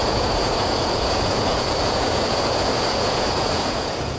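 Night-time insect chorus: a steady high-pitched trill over a hiss of background noise, fading out shortly before the end.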